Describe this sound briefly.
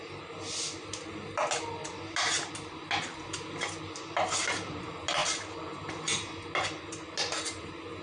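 Steel spoon knocking and scraping against a stainless-steel mixer-grinder jar and steel bowl in a string of irregular clinks, as thick ground moong dal batter is scraped out of the jar.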